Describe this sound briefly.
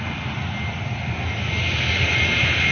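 Distant jet airliner's engines at takeoff power as it accelerates down the runway: a low rumble with a thin steady whine.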